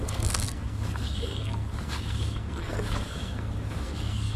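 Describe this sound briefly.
Fly line handled on a fly rod.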